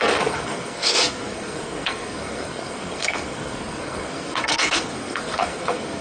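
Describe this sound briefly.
Irregular sharp clicks and snaps of small objects being handled, some loud.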